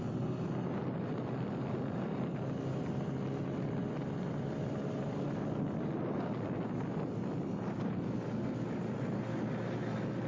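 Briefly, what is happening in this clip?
Steady engine and road noise of a vehicle driving along a highway, heard from on board.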